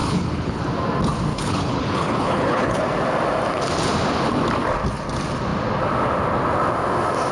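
Small hard wheels of scooters and bikes rolling over the skatepark's ramps and floor, with a few sharp knocks and thuds from landings and wheel impacts.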